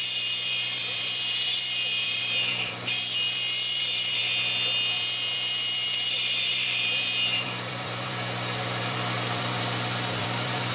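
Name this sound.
milling machine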